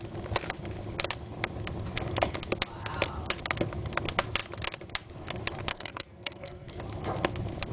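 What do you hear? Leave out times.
Wood fire in a fireplace crackling, with frequent sharp snaps and pops over a steady low rush of burning.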